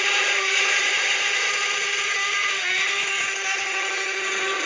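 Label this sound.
motorcycle engine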